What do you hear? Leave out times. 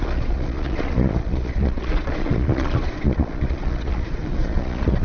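Wind buffeting the microphone of a Cannondale Topstone gravel bike rider at riding speed. Under it are steady tyre rumble on a dirt trail and frequent short knocks and rattles from the bike over bumps.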